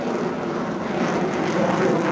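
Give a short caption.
Dassault Rafale fighter's twin jet engines heard from the ground as it flies its display overhead.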